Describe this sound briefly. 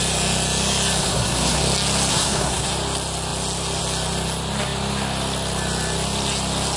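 A homemade stump grinder at work: its Honda GX390 single-cylinder engine runs steadily under load, driving an M1 Blueshark toothed wheel that chews into a hardwood stump, with a continuous hiss of wood chips spraying off the wheel.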